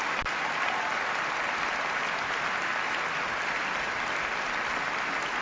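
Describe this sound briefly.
A large concert-hall audience applauding steadily.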